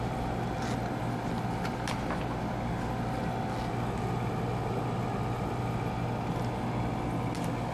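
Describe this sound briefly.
Steady mechanical hum with a constant mid-pitched tone. A few short sharp clicks and rustles sound over it.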